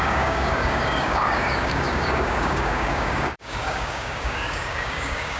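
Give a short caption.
Outdoor rural ambience.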